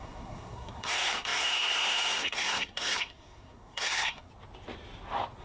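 DeWalt cordless drill driving a screw through a small wooden spacer block into a board. About a second in, the motor runs for roughly a second and a half, its whine rising and then holding steady. Three short trigger bursts follow as the screw is seated.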